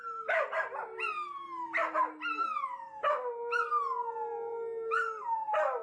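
Two Scottish Terriers howling together in overlapping long howls. The notes slide downward in pitch, one low howl is held for several seconds, and new howls break in about once a second.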